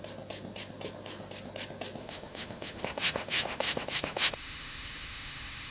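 Rapid, even puffs of air from a hand-squeezed rubber blower, about four a second and growing louder toward the end, blow-drying a freshly rinsed watch balance wheel and hairspring. They stop suddenly about four and a half seconds in, leaving a faint steady hiss.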